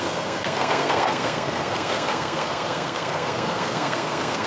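Steady splashing of a water stream falling from a pipe outlet into a tarpaulin koi tank, with a few faint clicks about a second in.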